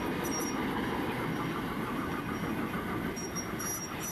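Budd Silverliner IV electric multiple-unit train running away down the track, a steady rumble of wheels on rail. Short high-pitched squeaks come and go over it.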